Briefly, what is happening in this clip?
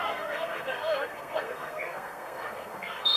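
Several players' voices shouting and calling to each other across the pitch, overlapping and distant.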